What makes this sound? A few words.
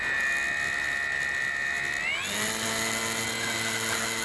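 model airplane motor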